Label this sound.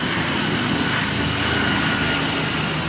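engine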